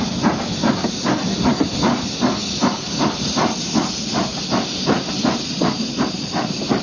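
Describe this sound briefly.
Steam-hauled train running, heard from an open carriage window: a steady rumble and hiss.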